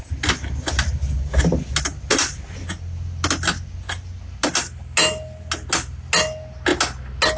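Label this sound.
wrench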